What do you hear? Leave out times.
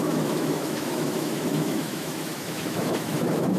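Heavy rain falling steadily, with several rolls of thunder rumbling over it.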